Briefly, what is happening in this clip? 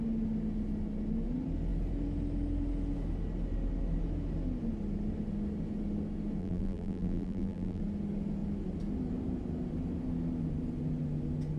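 Inside a new Alexander Dennis Enviro200 MMC single-deck bus on the move.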